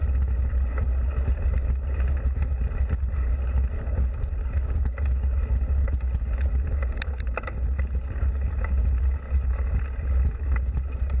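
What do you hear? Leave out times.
Steady heavy wind rumble on the microphone of a mountain bike in motion, over the hiss and rattle of knobby tyres rolling along a packed dirt and gravel trail, with an occasional light click.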